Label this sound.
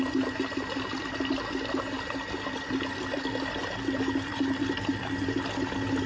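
blender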